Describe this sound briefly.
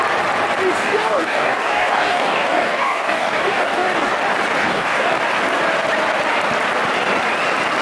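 Stadium football crowd cheering, shouting and applauding steadily, a dense wash of many voices after a home goal.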